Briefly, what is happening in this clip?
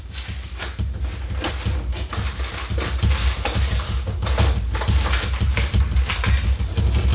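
Glassware, bottles and cutlery clinking and clattering as kitchen cupboards and a cutlery drawer are rummaged through.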